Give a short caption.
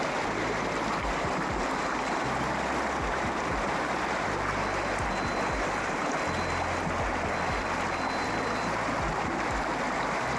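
Canal water running steadily in a continuous rushing flow.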